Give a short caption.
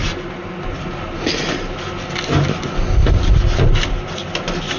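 A wooden cabinet frame knocking and bumping as it is held up and shifted into place against a wall: a few irregular sharp knocks with rustling handling noise between them.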